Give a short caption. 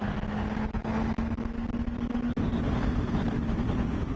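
Honda Hornet's inline-four engine heard from the rider's seat with wind rush.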